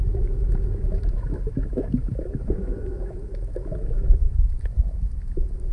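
Muffled underwater sound picked up by a camera held below the surface: a continuous low rumble of moving water, with scattered faint clicks and crackles.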